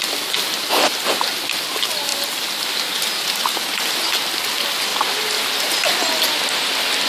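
Sheep eating from a black plastic feed tub: irregular clicks and crunches of chewing and of muzzles knocking and nibbling in the tub, a few of them louder, one sharpest about five and a half seconds in.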